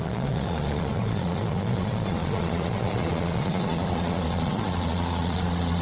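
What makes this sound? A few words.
boat engine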